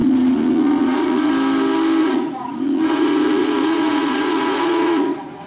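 Steam whistle of a 1911 Case 110 steam traction engine blowing two long blasts, with a brief break between them a little under two and a half seconds in; the whistle sounds several close tones at once, over a hiss of steam.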